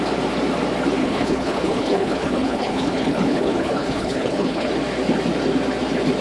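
Steady trickling and bubbling water in a small aquarium, an even rushing with faint scattered ticks.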